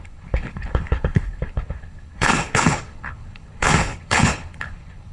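Four pistol shots fired in two quick pairs, double taps about a second and a half apart, after a couple of seconds of light footsteps.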